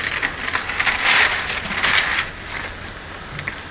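Paper pages being turned to look up a Bible passage: rustling and crinkling for about two and a half seconds, then a couple of faint clicks.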